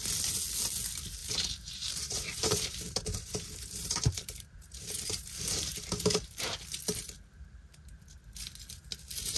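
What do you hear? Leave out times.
Rustling and crinkling as jewelry and its packaging are handled, with many light clicks.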